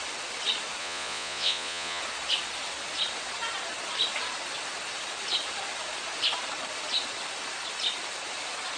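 Eurasian tree sparrow chirping: a quick run of chirps at the start, then single short chirps about once a second, over a steady hiss.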